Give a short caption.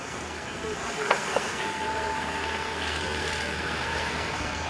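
A steady low rumble of drag-car engines idling in the staging lanes, with a few faint clicks over it.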